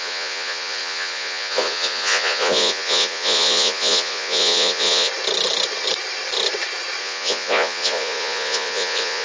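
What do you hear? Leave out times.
Hand food prep in a kitchen: a run of quick, rhythmic scraping strokes, like a knife or grater working through fruit.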